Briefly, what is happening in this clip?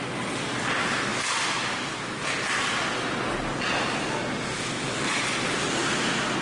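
Ice hockey play on a rink: skate blades scraping the ice in repeated hissing swells, with a few knocks of sticks and puck.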